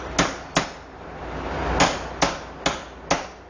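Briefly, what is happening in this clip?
Hammer blows on the steel parts of a bush hog driveline U-joint.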